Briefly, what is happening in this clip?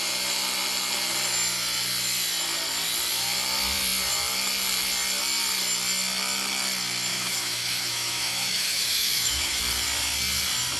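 A small electric power tool's motor running under load, its pitch wavering as it bears on the work.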